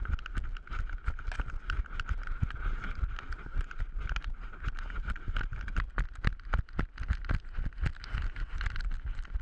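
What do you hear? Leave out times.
Handling noise from a GoPro Hero 3 Black strapped to a running puppy's harness: a dense, irregular run of knocks and rubbing as the camera and its cardboard mount bounce against the dog, over a steady low rumble.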